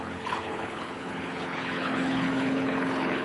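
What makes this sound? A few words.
motor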